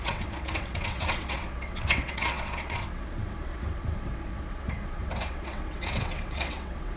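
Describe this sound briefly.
Dry cat kibble clicking and rattling against a hard plastic maze feeder as two kittens paw at the food and eat it. The clicks come in quick runs.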